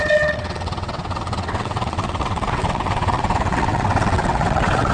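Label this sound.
steam train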